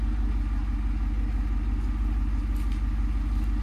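Jeep Wrangler Rubicon 392's 6.4-litre HEMI V8 idling steadily, with a low, even, rapid throb.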